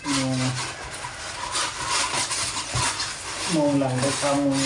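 Bubble wrap crinkling and rustling as it is pulled out of a cardboard box packed with styrofoam. A man's voice makes a short sound about half a second in and again about four seconds in.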